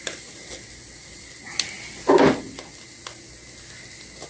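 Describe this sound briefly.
A steel ladle scraping and knocking against a metal pot in quick strokes, stirring turmeric and chilli powder into the roasted gram-flour base of Sindhi kadhi.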